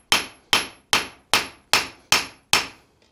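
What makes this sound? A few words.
hammer on anvil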